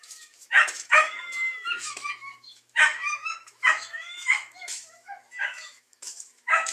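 Dogs barking and yipping in short bursts, roughly once a second.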